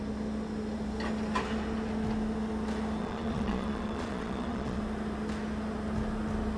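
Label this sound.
logging machine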